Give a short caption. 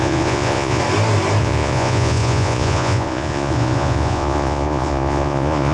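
Dirt late model's GM 604 crate small-block V8 at full race pace, heard from inside the cockpit.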